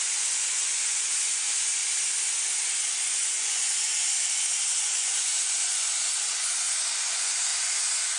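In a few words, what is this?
steam locomotive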